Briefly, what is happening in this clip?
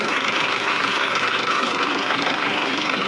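Sonalika DI 60 tractor's diesel engine running, heard close up, growing steadily louder.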